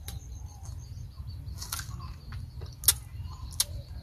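Crisp crunching as a raw young tamarind pod is bitten and chewed: a few sharp cracks, the loudest about three seconds in. A bird chirps in the background over a low steady rumble.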